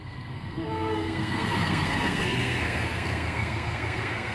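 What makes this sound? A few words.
train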